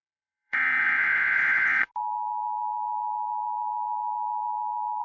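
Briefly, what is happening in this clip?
Emergency Alert System tones.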